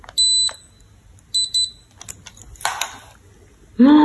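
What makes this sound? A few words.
spectrometer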